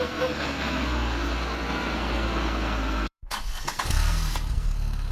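Tanker truck's diesel engine working under load on a wet climb while its drive wheels spin, with a steady rushing noise over a low drone; the truck is stuck on the incline and its tyres are smoking. The sound cuts off abruptly a little over two and a half seconds in, and a different low, pulsing sound takes over.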